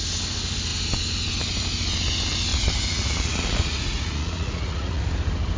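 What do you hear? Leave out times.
An engine running steadily under a strong hiss of hot tar being sprayed from a hand-held lance.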